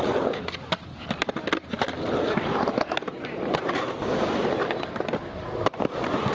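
Skateboard wheels rolling on the concrete of a skate park bowl, broken by repeated sharp clacks and knocks of the board. The loudest clack comes about five and a half seconds in, as a skater works the lip of the bowl.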